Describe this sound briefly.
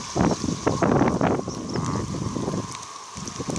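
Gusty wind buffeting the phone's microphone, swelling and dropping in loud bursts, over rushing floodwater.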